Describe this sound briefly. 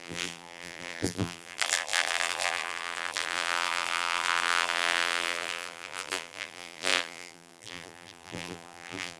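Chick feed crumbles poured from a plastic scoop into a plastic chick feeder tray.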